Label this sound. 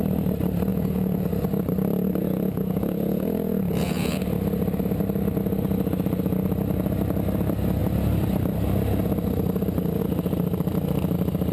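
dirt bike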